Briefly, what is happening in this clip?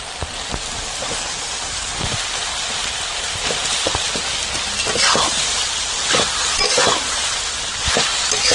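A long metal spatula stirring potato chunks in a spiced masala frying in an aluminium kadai. A steady sizzle runs throughout, with repeated scraping strokes against the pan.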